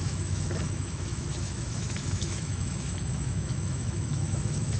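Steady outdoor background noise: a low rumble under a thin, constant high-pitched whine, with a few faint clicks.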